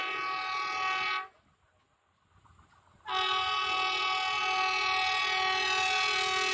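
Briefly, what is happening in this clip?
Horn of a DIC-40 overhead-line maintenance rail vehicle sounding two long, loud blasts.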